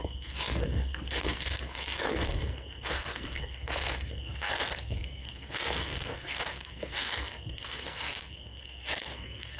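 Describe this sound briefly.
Footsteps pushing through forest undergrowth, brush and leaf litter crunching and swishing with each stride at a walking pace.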